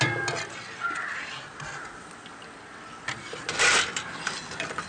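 Crisp fried tapioca chips clattering and rattling as they drop into a perforated steel strainer, loudest about three and a half seconds in. Near the end, raw tapioca slices go into hot oil and a steady sizzle starts.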